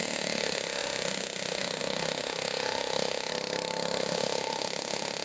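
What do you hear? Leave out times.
International Harvester garden tractor engine running hard while pulling a weight-transfer sled.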